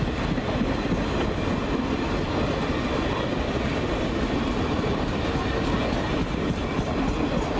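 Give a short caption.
Passenger cars of a long train rolling past at close range: a steady noise of steel wheels running on the rails.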